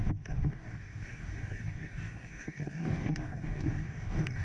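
Sea water sloshing and washing against the rocks, with wind buffeting the microphone in a steady low rumble.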